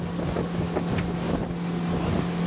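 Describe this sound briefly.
Small motorboat's engine running steadily at cruising speed, a constant low drone, with wind buffeting the microphone and the rush of water past the hull.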